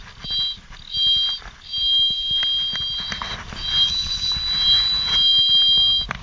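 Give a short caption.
Click-and-pawl fly reel buzzing in spurts as the spool turns while a salmon is played on the fly rod, over a low rumble and handling knocks.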